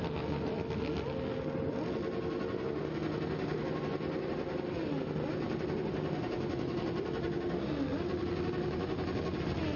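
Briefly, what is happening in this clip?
Many motorcycle engines revving at once, their pitches rising and falling over one another in quick overlapping runs above a steady idle.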